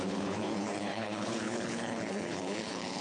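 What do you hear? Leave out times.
Modified 110cc four-stroke underbone racing motorcycle engines revving hard, several at once, their pitch rising and falling as the riders accelerate and back off through the corners.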